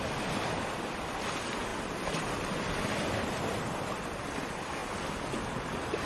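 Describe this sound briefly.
Small waves washing up and draining back on a sandy beach, the surf swelling and easing.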